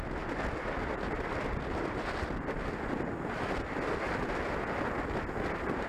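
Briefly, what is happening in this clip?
Loud, steady wind buffeting on the microphone of a handlebar-mounted camera on a bicycle riding at speed, with road noise mixed in.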